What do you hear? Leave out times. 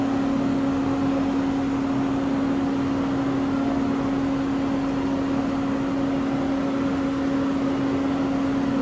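Steady machinery drone at an airliner parked on the apron: a constant low hum over an even rushing noise, from the plane's onboard or ground-support units running.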